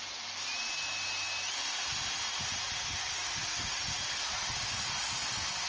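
Hilti SF 6H-A22 cordless drill running fast, with a plastic roller-skate wheel spinning on a bolt in its chuck and coarse P120 sandpaper held by hand against the wheel, giving a loud rasping hiss. The motor's whine steps up in pitch about one and a half seconds in.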